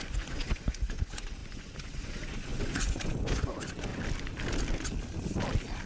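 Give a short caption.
Mountain bike riding fast down a rough dirt trail: wind rumbling on the microphone, tyres on dirt and stones, and the bike rattling with frequent sharp knocks over the bumps.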